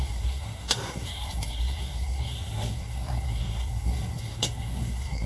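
Pestle pounding lemongrass, chilies and salt in a mortar, giving scattered knocks a second or two apart, with crickets chirping steadily behind.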